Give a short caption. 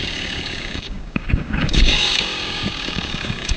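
Trials motorcycle engine running at low speed under repeated throttle blips.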